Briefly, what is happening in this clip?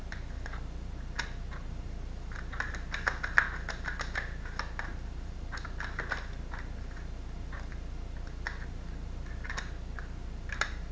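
A deck of tarot cards shuffled by hand: irregular soft clicks and rustles of the cards sliding and tapping against each other, with a few sharper snaps, over a steady low hum.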